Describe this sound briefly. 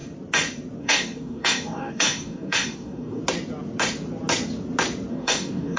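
Hand hammer striking a red-hot steel bar on an anvil.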